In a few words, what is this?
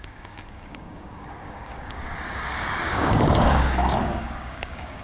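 car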